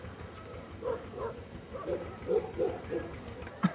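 A string of about six faint, short animal calls, with a sharp click near the end.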